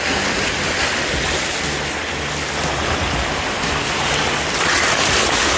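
Small sea waves washing and splashing over flat rock ledges at the shoreline, a steady wash with a louder splash about four and a half seconds in.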